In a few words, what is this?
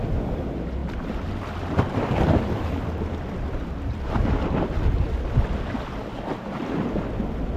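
ocean waves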